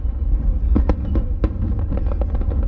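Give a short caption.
Aerial firework shells bursting in quick succession: a continuous low booming.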